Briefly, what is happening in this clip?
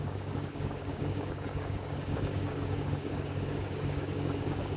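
Motorboat engine running steadily underway, a low even drone, with the rush of wind and water over it.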